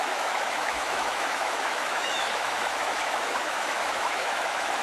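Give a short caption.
Steady running water, like a flowing stream.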